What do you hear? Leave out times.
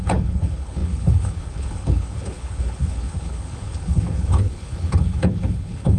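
Needle-nose pliers and a plastic grille retaining clip clicking and knocking at scattered moments as the clip is squeezed and worked loose, over a heavy low rumble of wind buffeting the microphone.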